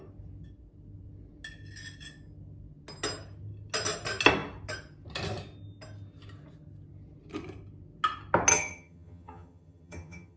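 Clinks and clatters of metal kitchenware on a ceramic plate and a glass jar: a metal cake server scraping and knocking on the plate as a slice of cookie is served, then a spoon and jar being handled. The loudest clatter comes around the middle, with another sharp clink about eight and a half seconds in.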